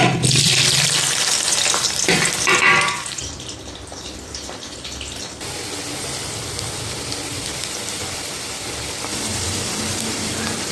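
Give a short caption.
Boiled potato pieces frying in hot oil in a kadai, stirred and scraped with a wooden spatula, with sizzling and knocks of the spatula against the pan.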